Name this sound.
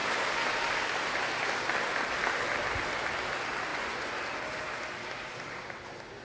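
audience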